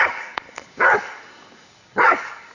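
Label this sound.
dog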